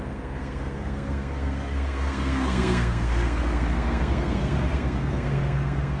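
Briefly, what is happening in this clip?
Road traffic on a highway.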